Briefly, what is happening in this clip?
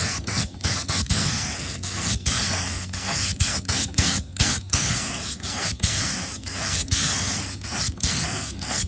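Paint being sprayed.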